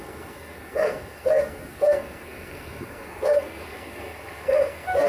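A dog barks repeatedly, about seven short barks spaced irregularly. Just after four and a half seconds in, a steady single-pitched train horn tone starts and holds.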